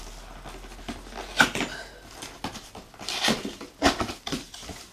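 Cardboard box being opened by hand: flaps pulled apart and folded back, with cardboard scraping, rustling and knocking. A sharp crack comes about a second in, and a cluster of knocks comes near the end.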